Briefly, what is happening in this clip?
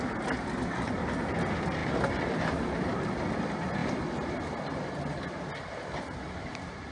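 Narrow-gauge railway carriages rolling past close by: a steady rumble of wheels on rail with scattered clicks from the rail joints.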